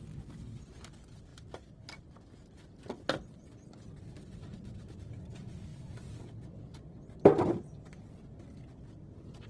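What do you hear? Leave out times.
Unpacking noises from a large cardboard box, its foam packing blocks and the plastic-wrapped tile saw being handled: scattered knocks and thumps.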